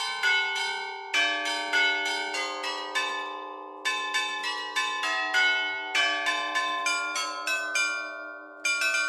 Rue Jules Hunnebelle, Aire-sur-la-Lys, France - Carillon - Aire-sur-la-Lys
Carillon du Beffroi d'Aire-sur-la-Lys (Pas-de-Calais)
Prise de sons à l'intérieur du Beffroi.